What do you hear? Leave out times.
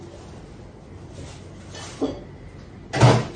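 Kitchen cupboard door knocking shut with a sharp bang.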